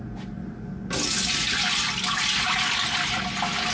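Raw milk pouring in a steady stream from a glass jar into a large stainless steel stockpot. The pour starts about a second in.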